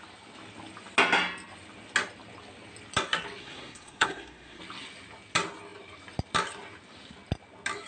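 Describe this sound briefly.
Metal spatula scraping and clinking against a steel kadai, stirring potatoes in a thin curry gravy, in irregular strokes.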